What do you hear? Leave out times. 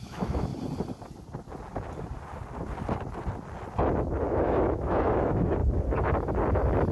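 Wind buffeting the microphone outdoors, in irregular gusts.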